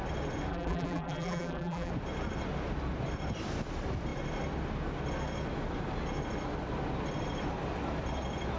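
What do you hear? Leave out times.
Electric double-decker tram running along its rails, a steady loud rumble heard from the upper deck.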